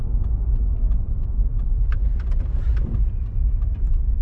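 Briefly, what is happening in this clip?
A car driving through city streets: a steady low rumble of engine and road noise.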